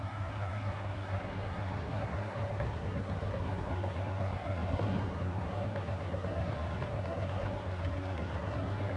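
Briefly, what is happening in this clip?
Light single-engine propeller planes, a Piper PA-28 Archer and a Cessna 172S, each with a four-cylinder Lycoming engine, climbing out overhead after take-off.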